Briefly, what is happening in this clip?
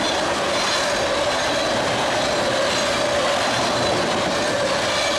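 Freight train of black tank cars rolling past close by: steady rumble and clatter of the cars' wheels on the rails, with a steady high whine running over it.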